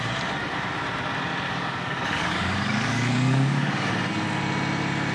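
Caterpillar bulldozer's diesel engine running, then revving up about two seconds in: its pitch rises, with a high whine climbing alongside, and then holds at a higher steady speed.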